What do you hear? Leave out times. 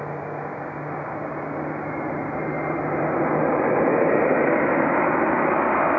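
Jet airliner engines passing.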